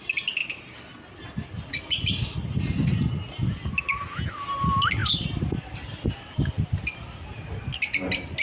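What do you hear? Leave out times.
Lovebirds chirping in short, quick bursts of high chirps.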